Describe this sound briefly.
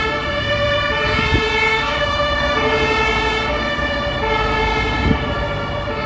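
German two-tone emergency vehicle siren (Martinshorn) alternating between a low and a high pitch.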